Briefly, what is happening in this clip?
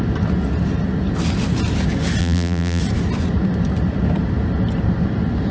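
A person chewing a mouthful of food over the steady low hum of a car's cabin.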